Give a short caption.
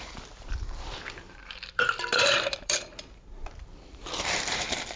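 Ice cubes being dug out of an ice chest, a long rustling and crunching.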